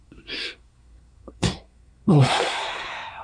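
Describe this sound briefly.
A man breathing hard through a set of pec deck reps.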